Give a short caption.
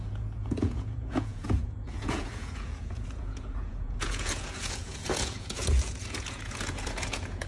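Tissue paper crinkling and rustling as new sneakers are handled and lifted out of a shoebox, in irregular bursts with a few sharp knocks against the box.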